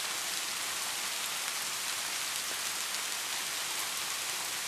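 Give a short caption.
Steady rain falling, a dense even hiss of drops with a few sharper single drop taps.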